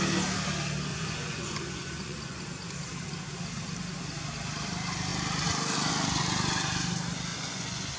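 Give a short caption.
Motor vehicles passing on a nearby road: two passes that swell and fade.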